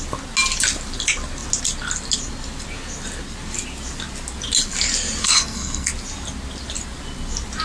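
Scattered wet clicks and smacks of rice and chicken curry being mixed and eaten by hand, with a few clinks of a spoon against a curry bowl.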